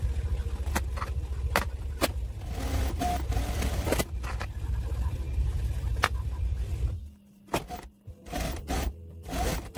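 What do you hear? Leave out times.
Industrial sewing machine running with a steady low hum, over scattered clicks and rustles of the lace and tulle being handled.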